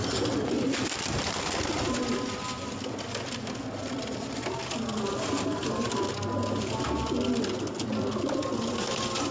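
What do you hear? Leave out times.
A flock of domestic pigeons cooing.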